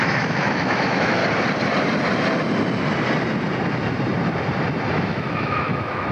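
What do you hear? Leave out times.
McDonnell Douglas DC-10-10 airliner landing: the steady noise of its three turbofan engines as it flares low over the runway and rolls out.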